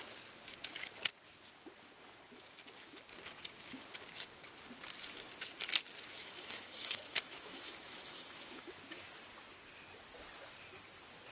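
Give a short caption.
Hands handling a leather pouch and dry tinder and sticks at a fire lay: irregular rustling with scattered small crackles and clicks.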